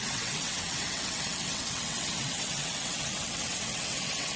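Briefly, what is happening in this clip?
Steady outdoor background noise.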